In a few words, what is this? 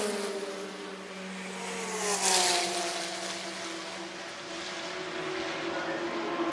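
race car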